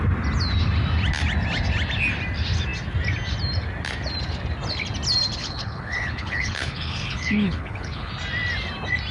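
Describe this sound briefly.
Several small birds chirping and twittering at once, with short high notes and falling whistles overlapping throughout, over a steady low rumble.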